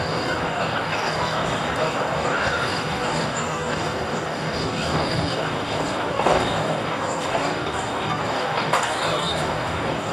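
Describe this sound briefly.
Heavy demolition machinery running with a steady hum.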